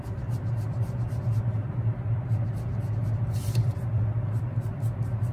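Pencil drawing on paper: a run of short scratchy strokes, with one longer, louder stroke a little after halfway, over a steady low hum.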